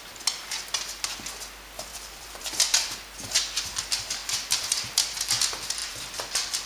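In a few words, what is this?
dog claws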